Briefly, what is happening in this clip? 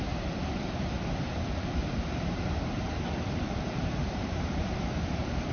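Steady rushing of water pouring over a dam's weir and down its stone steps, with no distinct events.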